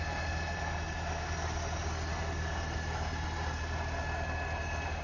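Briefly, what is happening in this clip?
Farmall Cub tractor's small four-cylinder flathead engine running at a steady, low speed as the tractor drives slowly by.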